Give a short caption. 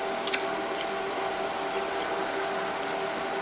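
Steady background hum of several fixed pitches, with a few faint clicks.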